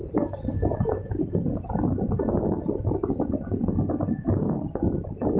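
Hydraulic excavator working, heard from inside the cab: a steady low engine drone with frequent rattles and knocks as the loaded bucket swings and dumps soil. It grows louder about half a second in.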